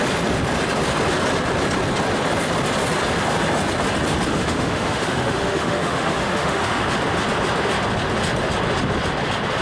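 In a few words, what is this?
freight train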